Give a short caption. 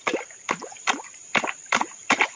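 A steady high-pitched drone of crickets or other insects.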